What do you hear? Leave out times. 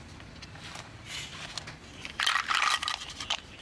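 Wooden spoon stirring and scraping flour-coated corn kernels in a plastic bowl.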